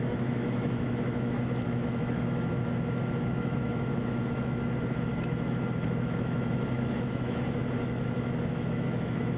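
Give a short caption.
Inside the passenger car of a Chizu Express HOT7000-series diesel multiple unit running at speed: a steady drone from the diesel engines with a few held tones over it, under continuous rail and wheel noise.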